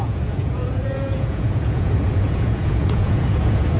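Outdoor ambience with a steady low rumble. A brief faint voice comes about a second in, and a single faint tap about three seconds in.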